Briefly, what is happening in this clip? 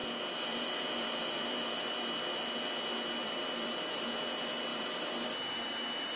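Air-bearing sphere grinder running: a steady high whine over a continuous hiss, with coolant spraying at the grinding wheel.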